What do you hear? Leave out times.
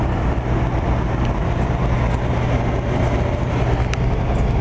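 Carrier 90% condensing gas furnace running: a steady low hum and rush of air from its blower and burner, with a few faint ticks.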